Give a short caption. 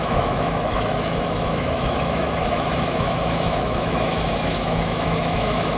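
High-pressure drain-jetting machine running steadily while sewage rushes through the manhole channel.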